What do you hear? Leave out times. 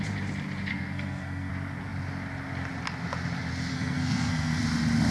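1963 Cessna 182 with a 280 hp engine on approach at low power, its engine and propeller drone growing steadily louder as it comes in over the trees and passes close by on landing, the pitch dropping as it goes past.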